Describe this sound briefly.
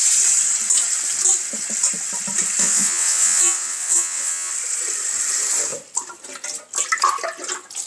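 Water running from a kitchen tap into a stainless steel vessel being rinsed in the sink, the flow stopping and starting several times, with light knocks of the metal now and then.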